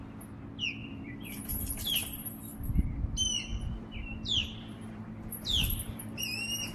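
Birds chirping: short, high chirps that fall in pitch, repeated irregularly about once a second.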